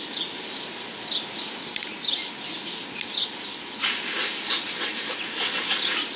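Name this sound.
birds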